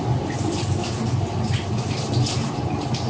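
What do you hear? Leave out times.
Vijayalakshmi Smart 2-litre tilting table-top wet grinder running, a steady low motor hum with the wet churning of batter in its drum. It runs very silent, with no vibration at all.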